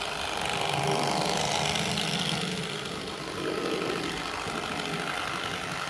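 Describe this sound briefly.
Vintage Rivarossi model three-axle electric shunting locomotive with a Trix motor, running along the track: a steady motor hum with the wheels rolling on the rails, swelling and easing a little as it goes.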